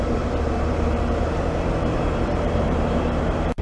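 Steady engine drone of construction machinery at work, with an even low hum and no break in the sound until a momentary dropout near the end.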